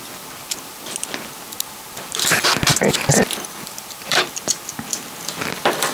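Small clicks, taps and rattles of tiny screws and PCB-mounted standoffs being handled and fitted to a circuit board. The clicks come scattered, busiest around the middle, with one sharper click just after.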